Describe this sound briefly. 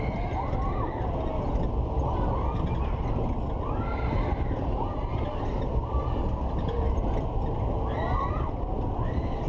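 Steady loud rumble and rushing air on the camera of a Matterhorn fairground ride spinning at speed.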